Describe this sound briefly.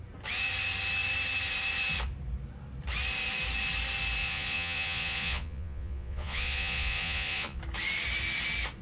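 Small handheld power tool spinning a Q-tip against metal to clean out the inside of a carburetor body. It runs in five bursts of a steady high whine with short pauses between them, and the last burst is slightly lower in pitch.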